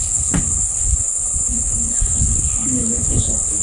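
Steady high-pitched chorus of insects over a low rumble, with a single sharp click about half a second in and a few short low murmurs in the second half.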